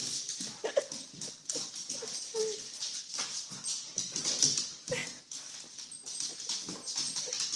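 Pit bull-type dog whimpering in short, scattered whines, with many quick clicks throughout.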